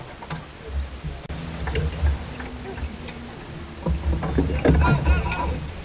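Uneven low rumble of a small aluminium fishing boat drifting on open water, wind and water against the hull, with scattered small knocks. Voices come in near the end.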